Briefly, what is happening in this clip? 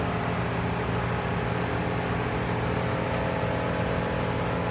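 Crane engine running steadily at a constant pitch while it lifts a cut tree section.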